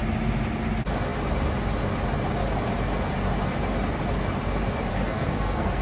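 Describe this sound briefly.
Fire engines' engines running with a steady rumble.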